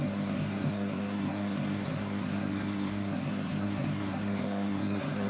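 Steady electrical mains hum, a low buzz that holds unchanged throughout.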